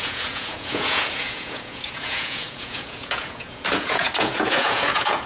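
Soft chewing of food, then, about four seconds in, a quick run of loud crackles and clicks as a black plastic takeout clamshell is handled and closed.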